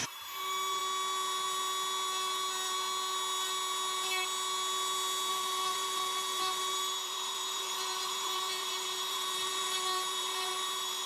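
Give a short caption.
A small power tool running continuously.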